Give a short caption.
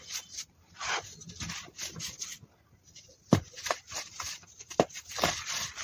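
Hands squeezing and raking through a pile of dry, crumbly baking soda, giving a dense, irregular run of soft crunches and crackles with a few sharper snaps as lumps break.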